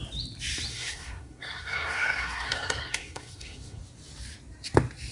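A rooster crowing once, one drawn-out call about one and a half seconds in, then a single sharp knock about four and a half seconds in.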